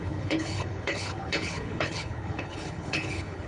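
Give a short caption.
Metal spatula clinking and scraping against a large flat steel griddle (tawa) as a street vendor stirs and chops a thick chaat mixture.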